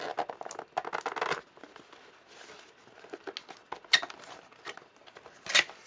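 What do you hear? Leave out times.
Cardboard lens box being opened and the plastic wrapping inside crinkling as it is handled, in irregular bursts with a few sharp clicks.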